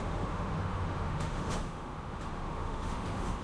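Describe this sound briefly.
MAZ-107 city bus heard from inside while driving.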